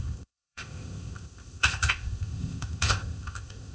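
Computer keyboard typing quietly: a few scattered keystrokes, the clearest about two and three seconds in.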